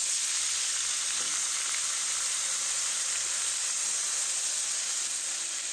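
Water poured into hot oil with fried spices in a kadhai, sizzling loudly and steadily, easing a little toward the end.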